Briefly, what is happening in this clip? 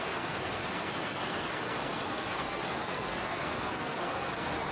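Fast-moving floodwater rushing and churning: a steady, even rush of water.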